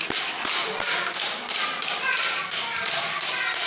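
Wooden gearing of a camel-driven waterwheel clacking evenly, about three sharp knocks a second, as its pegs mesh; the knocking stops abruptly at the very end.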